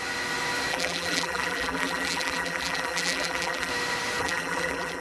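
Metal-turning lathe running as a workpiece is turned: a steady whine over a broad hiss that rises in over the first half second and drops away near the end.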